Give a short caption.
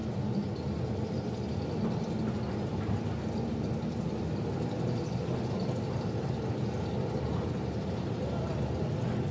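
1948 electric mine locomotive riding along the rails through a mine tunnel, heard from on board: a loud, steady rumble of the locomotive and its wheels on the track.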